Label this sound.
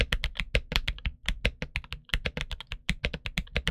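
mechanical keyboard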